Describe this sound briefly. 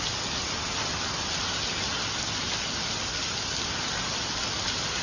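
Heavy downpour pouring onto flooded pavement and tiled roofs.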